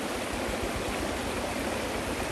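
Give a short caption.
Steady rushing of flowing water, like a stream.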